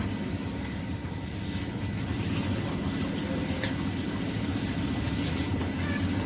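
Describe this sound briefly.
A steady low rumble of outdoor background noise, with a few faint ticks.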